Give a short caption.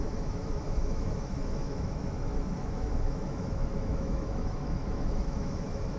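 Steady industrial din of a steelworks converter hall, heard from high under the roof: a dense low rumble with a few steady hums and a high hiss on top.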